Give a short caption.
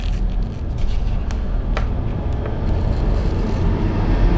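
A scalpel cutting through a headphone headband's foam padding: soft, irregular scraping and rustling, with a few sharp clicks as the headband is handled.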